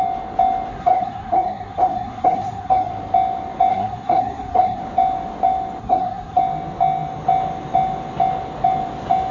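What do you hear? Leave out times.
Japanese level-crossing warning bell dinging in a steady rhythm.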